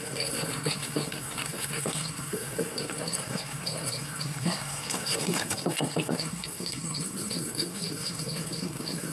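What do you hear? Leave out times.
Steady high chirring of insects in the background, with scattered sharp knocks and clicks of a kitchen knife striking a wooden chopping board while cutting open a stingray.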